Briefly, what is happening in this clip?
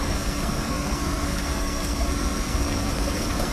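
A steady engine idling hum.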